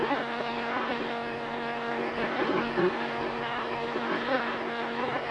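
Hot water boiling and spurting from a geothermal spring vent, a steady rushing noise.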